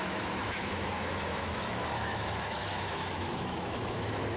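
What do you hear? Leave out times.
Several Bomber-class stock cars racing on a paved oval, their engines blending into one steady, continuous noise.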